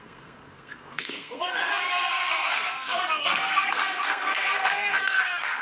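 A bat hits the ball with a single sharp crack about a second in. Voices shout and cheer right after, and rapid hand clapping starts a couple of seconds later.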